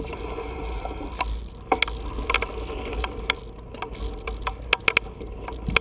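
Bicycle ridden over bumpy dirt: irregular sharp clicks and rattles from the bike and its mounted camera, over a low wind rumble.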